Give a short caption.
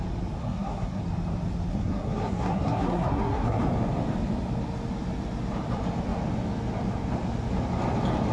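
Heavy diesel engines of a truck crane and a container truck running steadily.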